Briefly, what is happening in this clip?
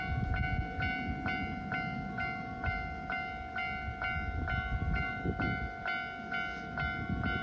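Level crossing alarm ringing over and over as a Keisei 3000 series electric train approaches.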